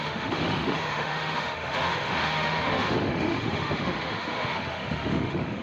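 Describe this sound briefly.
Kubota farm tractor's diesel engine working under load as it pushes through brush and small trees, with branches crackling and snapping.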